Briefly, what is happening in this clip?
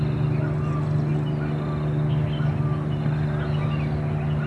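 A steady low hum, the loudest sound.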